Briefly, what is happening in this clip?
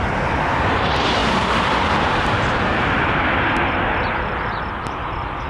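Jet engines of an Alaska Airlines Boeing 737-900 (CFM56-7B turbofans) rolling out on the runway after landing.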